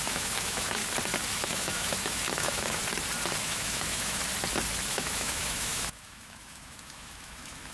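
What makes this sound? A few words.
rain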